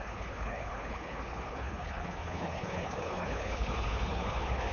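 Low rumble of distant rolling thunder, growing slowly louder.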